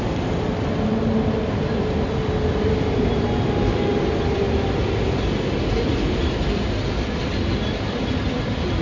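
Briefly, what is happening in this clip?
ČS8 electric locomotive and its passenger train rolling slowly past as it departs, with a steady rumble of wheels on rails.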